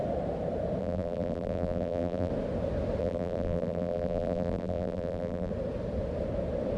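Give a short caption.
A steady, deep rumble with no pitch or rhythm, unchanging throughout: an ambient drone under a title card.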